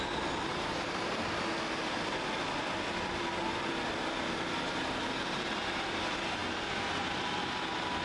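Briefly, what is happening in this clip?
Northern Rail multiple-unit train running past along the platform close by: a loud, steady rumble of wheels on rail with a faint whine above it.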